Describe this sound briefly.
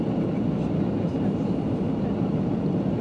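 Cabin noise of an Airbus A330-300 climbing after takeoff, heard from a window seat: the engines and the air rushing past the fuselage make a steady, low-pitched rumble at an even level.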